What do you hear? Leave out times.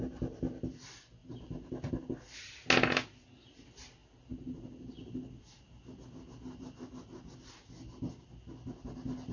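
Crayon rubbed back and forth on drawing paper in quick, faint scribbling strokes, colouring in an area. A few brief taps break in.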